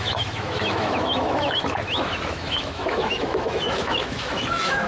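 Ducklings peeping: many short, high chirps, several a second and overlapping, with one longer, lower note near the end.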